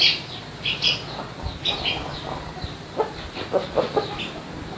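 Chickens clucking softly, with short high-pitched chirps coming in quick pairs several times.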